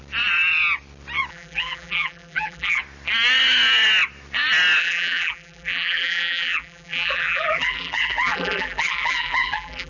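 Monkey calls: a run of short, high calls that bend in pitch, about two a second. These are followed by three long, loud, high screams of about a second each, then quick, broken chattering toward the end.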